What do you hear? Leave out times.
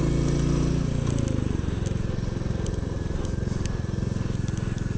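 Royal Enfield Classic 350's single-cylinder engine running steadily under way, heard from the rider's seat.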